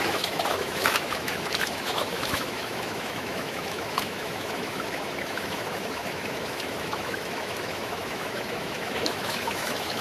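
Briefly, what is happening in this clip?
Shallow, rocky stream running steadily over stones.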